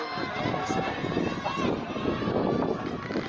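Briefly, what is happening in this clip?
Several voices shouting encouragement to runners in a track race, drawn-out calls overlapping one another over a background of crowd noise.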